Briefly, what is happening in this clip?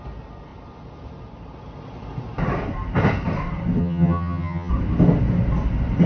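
Sunrise Express sleeper train heard from inside the car as it pulls away.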